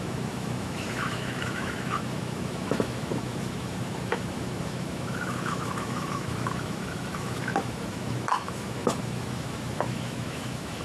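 Water poured from a ceramic jug into a clay pot: a short pour about a second in, then a longer one from about five to eight seconds in. Several sharp knocks of crockery being handled; the loudest two come close together near the end.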